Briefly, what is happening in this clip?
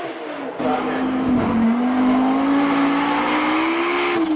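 Audi Quattro S1 Pikes Peak replica's 2.3-litre turbocharged five-cylinder engine revving hard through the gears.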